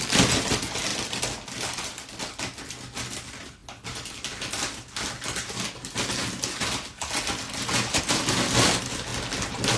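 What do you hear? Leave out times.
Crackling, crinkling handling and eating noises of a meal of rice and snakehead fish eaten by hand close to the microphone.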